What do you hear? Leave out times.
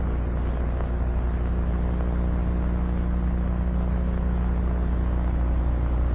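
Steady electrical mains hum with background hiss; no other sound stands out.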